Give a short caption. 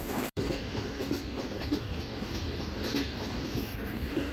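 Green Line Express passenger train running at speed, heard through an open window and doorway: a steady rumble of wheels on rails with irregular clickety-clack over the rail joints.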